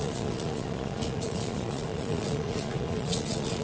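Spice shaker jar shaken over raw chicken in a bowl: short, irregular rattles of dry seasoning granules, with a steady faint hum underneath.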